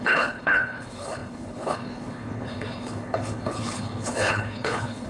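A cooking utensil scraping and knocking against a nonstick wok as the last noodles and vegetables are scraped out into a bowl. Two sharp, ringing knocks come about half a second and half a second in, followed by lighter clicks and scrapes.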